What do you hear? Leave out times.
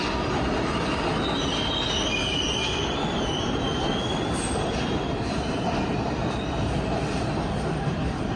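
New York City Subway R160 trains running through the station: a steady rumble of steel wheels on rail, with repeated clicks as the wheels cross rail joints.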